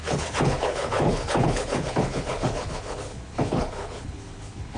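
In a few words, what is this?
pastel drawing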